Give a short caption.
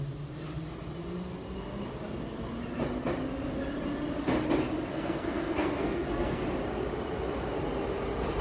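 Em-501-series Soviet metro car running between stations, heard from inside the car: a steady rumble, with a motor whine that rises in pitch as the train gathers speed and falls away as it slows for the next station. Several sharp knocks come from the wheels on the rails.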